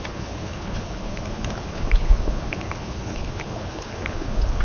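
A domestic cat grooming itself, licking its fur: a run of small, wet, irregular clicks of the tongue. A couple of low thumps come about two seconds in and near the end.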